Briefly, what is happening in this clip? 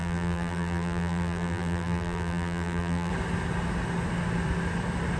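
Inside the cabin of a taxiing Boeing 717: the steady drone of its rear-mounted Rolls-Royce BR715 turbofans at low taxi power, with cabin air noise.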